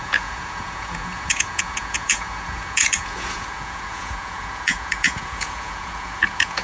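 Small sharp clicks and taps of a hand tool against the opened Samsung Galaxy Tab 10.1's circuit board, connectors and metal frame as ribbon-cable connectors are pried loose, scattered in small clusters and loudest a little over two and a half seconds in. Between them it is near silence.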